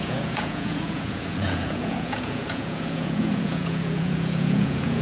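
A low, steady engine-like drone that grows louder toward the end, with a few short sharp clicks from thin metal wire being handled.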